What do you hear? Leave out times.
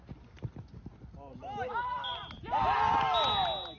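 Players and onlookers yelling on a flag football field during a play.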